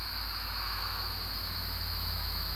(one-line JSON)
{"title": "內山公路, Longtan Dist., Taoyuan City - Next to the road", "date": "2017-07-25 06:34:00", "description": "Next to the road, Traffic sound, Cicadas", "latitude": "24.83", "longitude": "121.20", "altitude": "277", "timezone": "Asia/Taipei"}